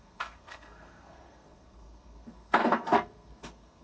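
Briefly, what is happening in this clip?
Hard objects being handled and set down.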